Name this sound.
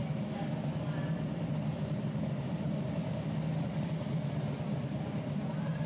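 motorcycle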